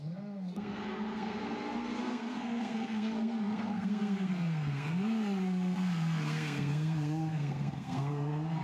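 Honda Civic Type R rally car's four-cylinder engine at high revs. Its pitch drops sharply and climbs again near the start and about halfway, with lifts and gear changes, then sags and rises again near the end. Tyres squeal briefly a little past the middle.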